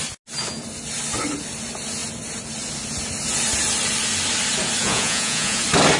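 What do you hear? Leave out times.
Workshop noise while a shock absorber and coil spring are fitted to a Suzuki Alto.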